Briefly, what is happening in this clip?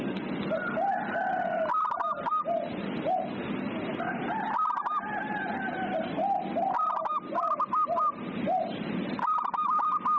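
Zebra doves cooing.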